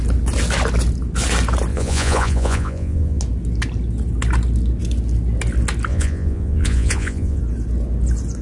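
Footsteps squishing in wet mud among rice stubble in a flooded paddy, with scattered faint crackles of straw being handled. The crackles are densest in the first couple of seconds and then thin out.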